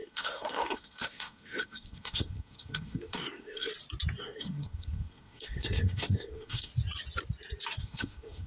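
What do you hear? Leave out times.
Light metallic clicks and clinks of a roller timing chain and cam sprocket being handled and fitted at the cylinder head of a Yamaha Big Bear 350 engine.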